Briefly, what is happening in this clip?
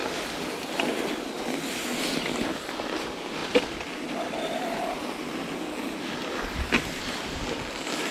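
Mountain bike on studded Schwalbe Ice Spike tires rolling along a packed snow trail, with steady wind noise on the microphone.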